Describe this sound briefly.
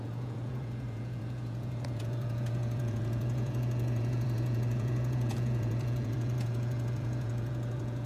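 A 1990 Hotpoint top-freezer refrigerator running: a steady low hum from the compressor and the whir of the condenser fan.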